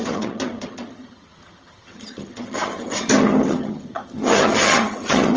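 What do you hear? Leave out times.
Thin steel sheet being handled on concrete: irregular rubbing and scraping from a gloved hand wiping it, with louder scrapes and knocks as the sheet is lifted and laid back down.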